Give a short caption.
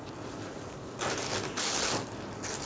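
Saree fabric rustling as it is shaken out and handled, in several short swishes.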